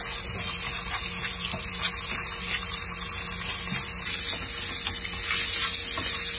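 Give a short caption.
Diced bacon sizzling as it fries in a frying pan, with a spatula scraping and stirring now and then over a steady low hum.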